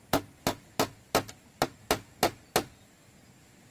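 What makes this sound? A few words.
hammer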